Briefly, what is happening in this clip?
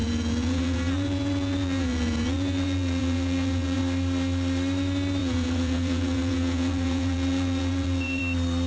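Motors and propellers of an FPV aircraft, heard through its onboard camera, running as a steady loud whine with small swells in pitch as the throttle changes.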